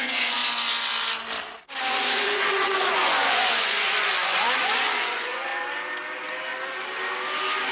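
Several 1970s Formula One cars at full throttle passing close by, their engine notes rising and falling away as each goes past. The sound breaks off for an instant about one and a half seconds in, then more cars sweep by.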